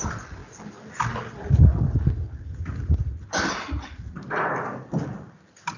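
Handling noise close to a microphone: a cluster of low thumps and knocks about one and a half seconds in, then two short bursts of rustling near the end.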